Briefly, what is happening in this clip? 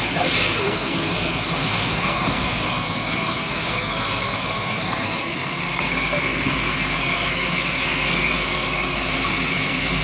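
Large vertical band saw running and ripping hardwood beams into planks, a steady hissing rasp from the blade.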